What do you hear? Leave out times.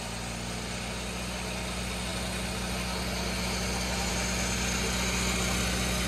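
Off-road 4x4's engine running steadily at low revs.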